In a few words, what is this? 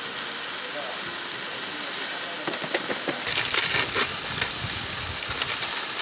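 griddle frying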